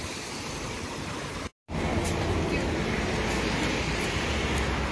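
Roadside street noise with wind on the microphone, cut off abruptly about one and a half seconds in. Then the steady low rumble and road noise of a moving bus, heard from inside.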